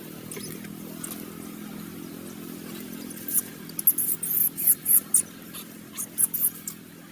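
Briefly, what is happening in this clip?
Newborn macaque crying.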